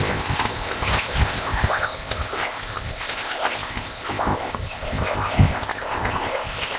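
Wind gusting unevenly across the microphone and stirring a loose canvas tarp, with scattered light rustles and clicks as the cord is tied to a wooden pole.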